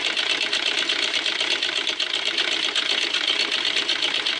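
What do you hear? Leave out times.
Domestic sewing machine stitching a straight seam at a steady speed.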